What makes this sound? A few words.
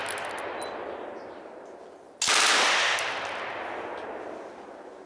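machine gun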